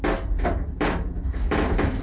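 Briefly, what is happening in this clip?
A passenger lift car, built in 2001, travelling upward.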